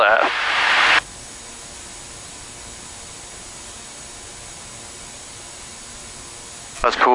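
Steady, even-pitched drone of the airplane's engines and propellers in the cockpit, with both engines running after a practice in-flight restart. It sets in about a second in and holds unchanged until talk resumes near the end.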